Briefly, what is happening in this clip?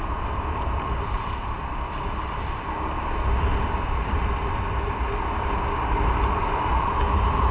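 Motorcycle under way, engine running steadily with a low rumble under a steady noise.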